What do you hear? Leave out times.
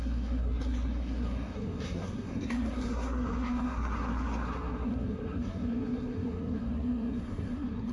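Steady low hum and rumble of shop room tone, with a few faint clicks and knocks scattered through it.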